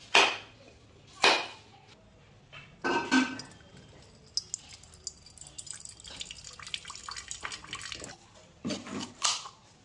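A whole coconut being cracked open with a heavy curved knife: sharp knocks of the blade on the hard shell, then coconut water trickling and dripping into a steel bowl from the split, and another knock near the end as the shell is split further.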